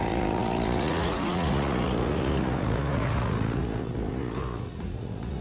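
Several small 125cc motorcycle engines (Honda Grom class) revving up and down as the bikes ride past on a dirt track, their pitch rising and falling through the whole stretch.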